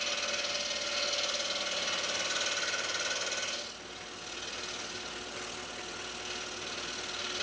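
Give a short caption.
Scroll saw running and cutting through small wooden hinge blanks, in sped-up fast-motion audio.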